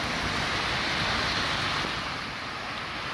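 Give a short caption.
Hail and heavy rain pelting down in a dense, steady rush.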